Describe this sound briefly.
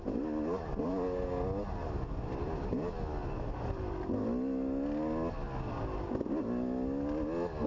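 Dirt bike engine revving up and falling back again and again as the rider opens and closes the throttle and shifts gears along a twisting trail.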